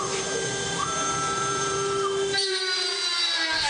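Homemade CNC milling machine running: a steady spindle whine, with a stepper-driven axis move whose pitch rises, holds and falls back about a second in. About two-thirds through, the low rumble drops out and the remaining whine slides slowly down in pitch.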